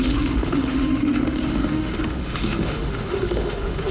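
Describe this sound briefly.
Chicken broth poured from a pot through a mesh strainer into a glass pitcher: a steady splashing pour, with a tone that rises slowly in pitch as the pitcher fills.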